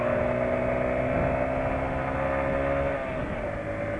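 Small motorcycle engine running steadily at highway cruising speed, heard from on the bike. Its note eases slightly lower, then shifts about three seconds in.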